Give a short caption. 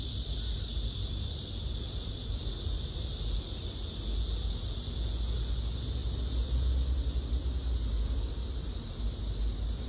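Male black cicada (Cryptotympana atrata) calling while held in the hand.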